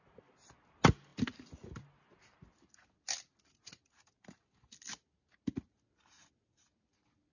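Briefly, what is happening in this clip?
Axe blows splitting firewood on a chopping block: sharp, separate cracks.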